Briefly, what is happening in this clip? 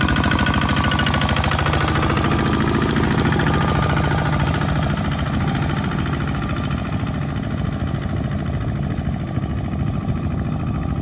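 Two-wheel walking tractor's single-cylinder diesel engine running steadily under load as it hauls a loaded trailer through deep mud.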